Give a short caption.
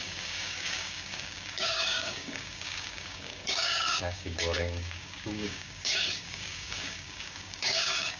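Spatula scraping and tossing food in a wok over a steady sizzle as chopped aromatics and rice stir-fry; irregular scrapes and clinks of the spatula against the wok are the loudest sounds.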